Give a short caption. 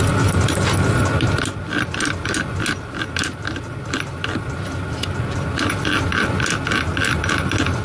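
Light metallic clicks and rattles from the hand-worked headstock of a miniature lathe: its gears, stepped pulley and back-gear latching mechanism being moved and turned by hand. The clicks come in several short flurries over a steady faint hum.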